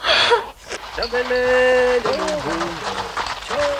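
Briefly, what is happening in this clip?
Newborn baby crying in long, held wails that bend in pitch at their ends.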